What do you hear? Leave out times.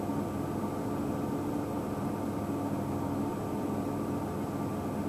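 A steady, unchanging mechanical hum over a low hiss.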